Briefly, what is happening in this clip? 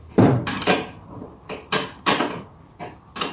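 Irregular metallic clicks, taps and clinks of a wrench working the mounting bolts of an MTZ tractor's fuel tank as they are tightened, in short runs with pauses.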